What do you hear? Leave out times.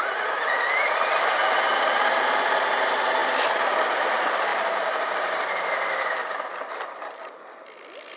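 Electric RC truck's motor and gears whining as it drives over sand, the whine climbing in pitch as it speeds up.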